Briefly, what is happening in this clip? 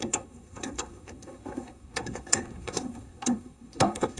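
Rusty metal fuel-pump retaining ring being worked loose and lifted off the pump's plastic flange.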